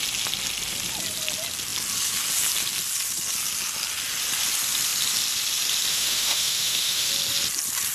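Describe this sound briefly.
Beef steak searing in hot oil in a frying pan, sizzling loudly and steadily.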